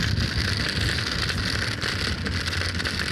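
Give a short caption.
Train passing on an electrified railway line.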